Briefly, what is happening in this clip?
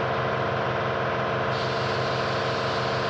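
Air compressor running steadily with a constant mechanical hum, under the hiss of a paint spray gun.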